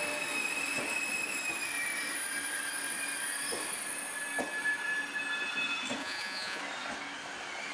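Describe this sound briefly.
TGV high-speed trainset rolling slowly into the platform, its wheels and brakes squealing in several high steady tones, with irregular clicks of wheels passing over rail joints.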